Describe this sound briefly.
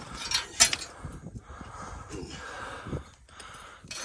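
Footsteps scrambling over loose rocky ground.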